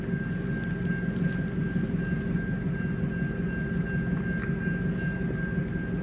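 Railroad crossing warning bell ringing as a steady high tone over a constant low rumble from an idling engine.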